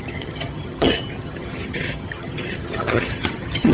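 Forks and knives clicking and scraping on plates during a meal, a few separate clicks, one about a second in and a louder one near the end.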